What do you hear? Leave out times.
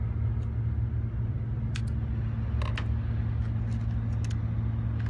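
Steady low motor hum running under a few light clicks from monofilament fishing line and tackle being handled.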